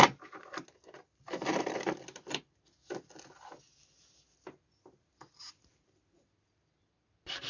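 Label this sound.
file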